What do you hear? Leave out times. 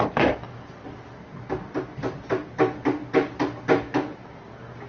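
Small hand-held parts being handled.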